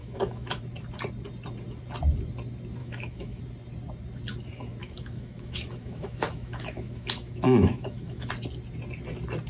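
A person chewing a mouthful of food, with scattered lip smacks and light clicks of a fork against the dish. About seven seconds in comes a short hummed sound that falls in pitch, the loudest sound here.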